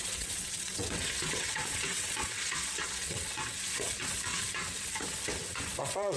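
Diced pork fat (torresmo) sizzling as it fries in oil in a metal pot, with a ladle stirring it and clicking and scraping against the pot. A brief voice about five and a half seconds in.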